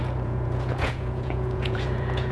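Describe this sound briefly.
A steady low hum.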